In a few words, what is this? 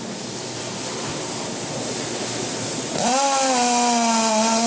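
air drill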